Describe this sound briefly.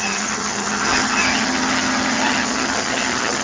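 Diesel truck tractor pulling a container trailer, its engine running as it manoeuvres slowly.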